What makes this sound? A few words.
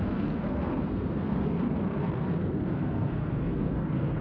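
jet aircraft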